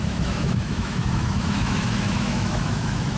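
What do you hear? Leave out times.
Outdoor background noise.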